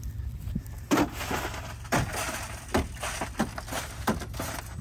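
Shattered glass from a Hyundai SUV's blown-out rear hatch window being knocked out of the frame by hand. From about a second in there is a series of irregular sharp cracks with crunching and crumbling between them.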